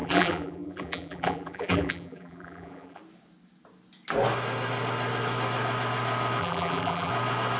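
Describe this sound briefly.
Grizzly G0776 lathe running steadily, a motor-and-gear hum, with a cast iron pulley in its four-jaw chuck.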